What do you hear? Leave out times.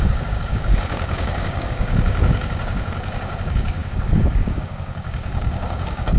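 Tractor engine running steadily as it pulls a rotary tiller through the soil between banana rows.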